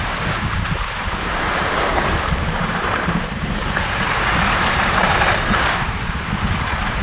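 Wind rushing over the microphone of a skier moving downhill, a low rumble throughout, with the hiss of skis sliding over the snow swelling and fading a few times.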